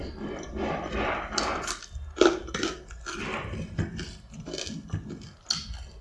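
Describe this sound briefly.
A person eating by hand: chewing and mouth sounds.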